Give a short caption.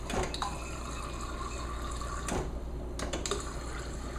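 Refrigerator door water dispenser running steadily into a plastic cup held up under it, with a few small clicks along the way.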